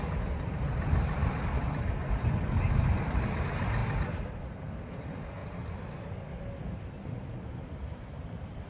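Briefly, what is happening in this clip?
Convoy of heavy multi-axle military cargo trucks driving past, their diesel engines giving a steady low rumble with tyre noise.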